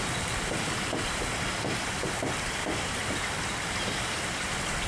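Small metal clicks and taps from a Great Neck No. 9 coping saw as a new blade's end pin is seated at the handle and the handle turned to tension it, about six clicks in the first three seconds, over a steady background hiss.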